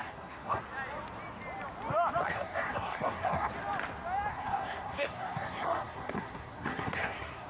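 Players shouting and calling out to each other during a soccer match, several voices overlapping across the field and loudest about two seconds in, with a few sharp knocks later on.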